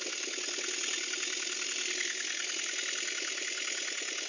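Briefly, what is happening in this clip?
Stuart Twin Launch twin-cylinder model steam engine running in reverse on compressed air: a rapid, steady run of exhaust beats over a constant hiss of air. The engine is running better, though its valve eccentric is still not fully adjusted.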